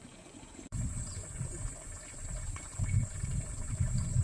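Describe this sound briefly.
Summer countryside ambience that changes abruptly several times.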